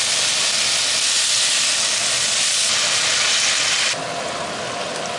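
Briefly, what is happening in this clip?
Bulgogi beef with mushrooms and onions sizzling in a hot frying pan, a steady hiss.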